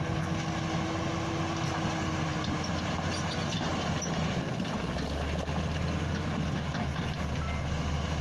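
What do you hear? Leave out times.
Komatsu D85E-SS crawler bulldozer's diesel engine running under load as it works broken rock.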